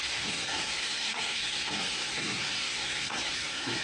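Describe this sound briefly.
Chopped kohlrabi sizzling in hot oil and tomato masala in a kadai while a steel ladle stirs it. The ladle clinks and scrapes against the pan now and then.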